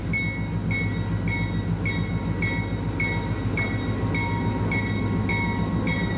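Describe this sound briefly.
Diesel freight locomotive approaching and passing close by, its engine running steadily.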